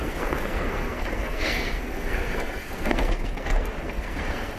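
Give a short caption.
Mountain bike riding down a dirt singletrack, heard from a camera on the bike or rider: wind buffeting the microphone over a steady rumble of tyres on dirt, with light rattles and ticks from the bike over roots.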